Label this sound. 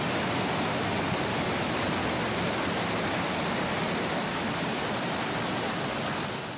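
stream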